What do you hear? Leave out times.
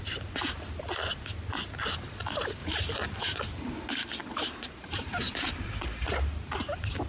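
French bulldog puppies suckling at their mother's teats.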